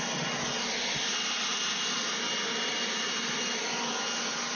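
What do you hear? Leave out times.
Milwaukee M18 Fuel battery-powered blower running at full speed: a steady rush of air with a high electric-motor whine.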